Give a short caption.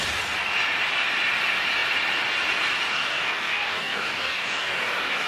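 A double-deck TGV high-speed train rushing past close by: a loud, dense rush of air and wheels on rail.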